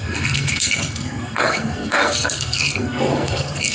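Kitchen utensils clinking and knocking a few times: a sharp clink about a second in, then two louder knocks a little later.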